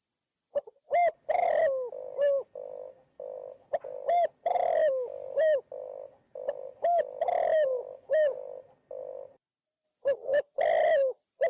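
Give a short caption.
Spotted dove, red collared dove and zebra dove calls mixed together: runs of short, repeated coos broken by pauses.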